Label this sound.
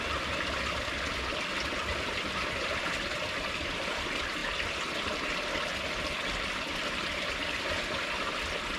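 stream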